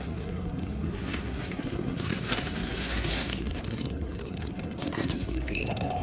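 Thin plastic carrier bag crinkling and rustling as it is handled and held open.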